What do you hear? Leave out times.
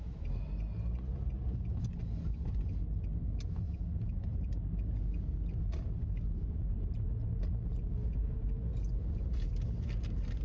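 Road noise inside a moving car's cabin: a steady low rumble of tyres and engine.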